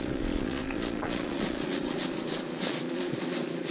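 Light rustling and small ticks of an ice-fishing rod and spinning reel being handled, with one sharper click about a second in, over a steady low hum.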